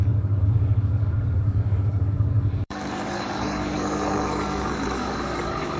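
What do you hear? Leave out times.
HiBREW capsule coffee machine's pump buzzing steadily while it brews.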